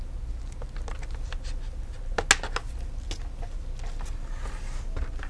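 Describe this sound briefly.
Scattered sharp clicks and snaps of a plastic laptop case being handled and pried open with a plastic pry tool.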